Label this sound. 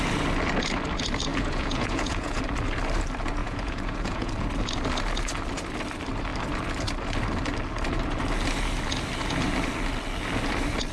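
wind noise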